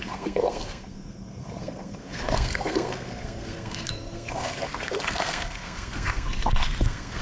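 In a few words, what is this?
fish splash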